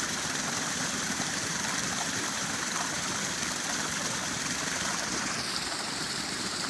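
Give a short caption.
Water rushing down a wooden flume and pouring onto a small overshot waterwheel, the diverted high flow flushing leaves out of the flume.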